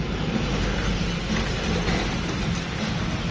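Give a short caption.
Hydraulic car lift lowering a hatchback: a steady low rumble with irregular clicks and clacks.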